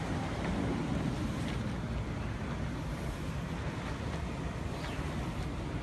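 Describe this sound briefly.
Steady low rumble of road traffic, with wind buffeting the phone's microphone.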